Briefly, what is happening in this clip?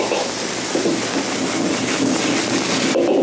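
Egg and rice sizzling in a hot oiled wok: a steady hiss, with a metal spatula stirring and scraping the pan and knocking it briefly a couple of times.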